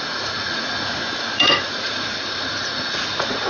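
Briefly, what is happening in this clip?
Metal kitchen tongs clicking and tapping against a cast-iron pot as chicken thighs are laid into simmering curry sauce, over a steady low hiss.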